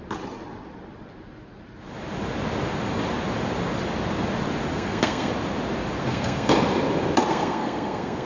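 Tennis balls being struck by rackets and bouncing on an indoor hard court during a rally: a sharp pop just after the start, then three more in the second half. From about one and a half seconds in, a loud, even rushing noise swells up under the hits and fades out near the end.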